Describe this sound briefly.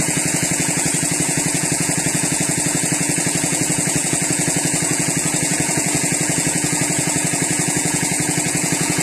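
Small engine-driven water pump running steadily, pumping the pond dry through its hose.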